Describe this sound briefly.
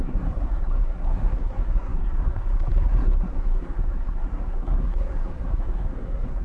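Cabin noise of a Honda S660 on the move: a steady low rumble of road, wind and the small turbocharged three-cylinder engine.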